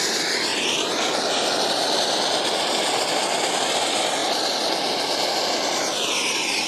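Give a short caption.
Anar fountain firework spraying sparks with a steady, loud rushing hiss that wavers in pitch.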